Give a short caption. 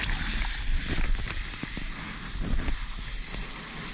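Whitewater rushing and splashing around a soft-top surfboard during a ride, heard right at the water's surface.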